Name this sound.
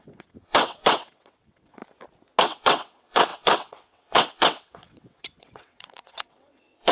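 pistol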